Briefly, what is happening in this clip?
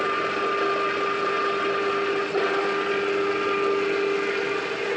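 Oil-mill machinery running steadily: a constant whine over a mechanical drone.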